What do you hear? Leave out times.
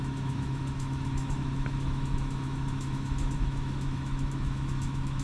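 A boat's engine running steadily at cruising speed as a steady drone, with wind and water rushing past the hull.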